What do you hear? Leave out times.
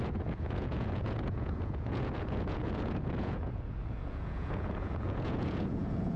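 Wind rushing over a helmet-mounted microphone on a motorcycle riding at about 40 to 60 km/h, with the bike's engine and road noise underneath.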